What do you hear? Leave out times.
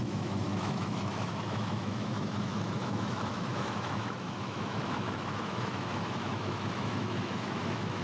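Plastic film recycling washing line running: a steady, loud rush of water churning with shredded plastic film, over the machinery's running noise.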